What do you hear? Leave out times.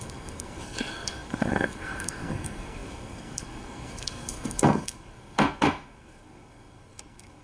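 Close handling of small tools and phone parts: scattered light clicks and taps.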